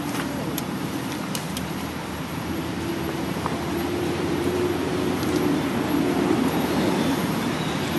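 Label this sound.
background rumble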